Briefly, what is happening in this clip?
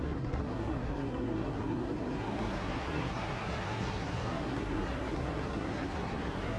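High-performance cars at full throttle in a highway roll race, engine notes climbing in pitch and dropping back at each gear change.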